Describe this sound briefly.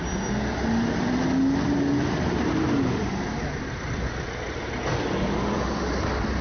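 A road vehicle accelerating past over steady traffic noise.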